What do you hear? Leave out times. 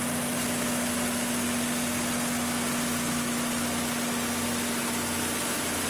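Cummins VTA28-G5 V12 diesel engine of a 600 kW generator set running steadily, a loud even drone.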